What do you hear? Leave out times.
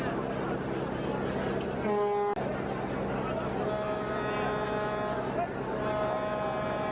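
Boat horns on a river.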